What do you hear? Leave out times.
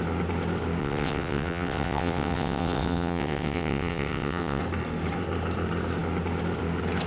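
Fire truck engine running steadily.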